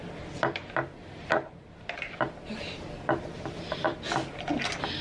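Dishes and utensils being handled: irregular sharp knocks and clinks, about one every second.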